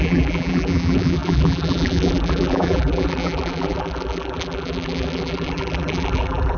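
Road traffic: car and truck engines idling and passing at low speed, a steady low rumble with one brief louder swell about two and a half seconds in.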